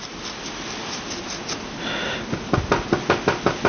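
Quick run of light, sharp taps, about five a second, starting a little past halfway, over low room tone.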